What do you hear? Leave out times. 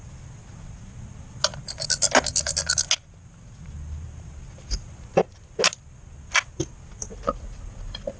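Hand ratchet clicking in several short runs as bolts on a motorcycle engine's timing cover are loosened, with a few single sharp metal clicks and taps between.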